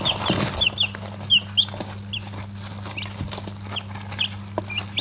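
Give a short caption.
A group of 15-day-old chicks peeping in many short, high chirps while they feed, with scattered sharp taps of beaks pecking on a china saucer. A steady low hum runs underneath.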